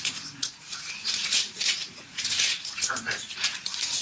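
Pages of thick steel design manuals being turned, irregular overlapping papery flicks and rustles as the AISC chart tables are paged through.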